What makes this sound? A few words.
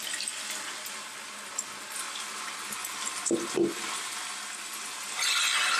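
frying pan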